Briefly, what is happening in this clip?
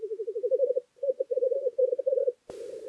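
Black grouse cocks bubbling (rookooing) at their spring lek: a low, rapidly pulsing cooing in long phrases with brief breaks.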